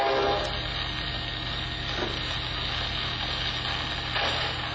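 A 78 rpm tango record on a phonograph ends on a final orchestral chord that dies away in the first half second. After it comes steady surface hiss and a low hum as the record keeps turning, with one faint soft knock near the end.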